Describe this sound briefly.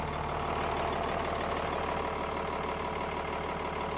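Cummins ISB turbodiesel engine in a school bus idling steadily, running on a swapped-in donor ECM after a crank-no-start caused by a failed ECM. It sounds great, with a smooth, even idle.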